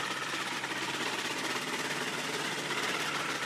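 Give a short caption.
Raven ultralight aircraft's engine running steadily just after being pull-started.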